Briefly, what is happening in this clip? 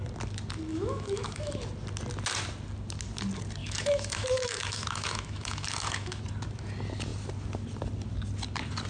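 Foil Pokémon card booster-pack wrapper being crinkled and torn open by hand: irregular crackles.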